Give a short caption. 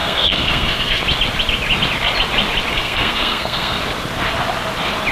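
A bird calling in rapid runs of high chirps.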